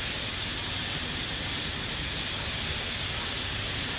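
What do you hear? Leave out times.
Steady outdoor background noise: an even hiss with a low rumble, with no distinct calls, knocks or other events.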